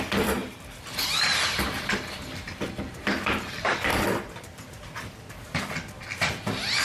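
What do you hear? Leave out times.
A tall cardboard shipping box being opened by hand: the flaps scrape, creak and knock against each other, with irregular thumps.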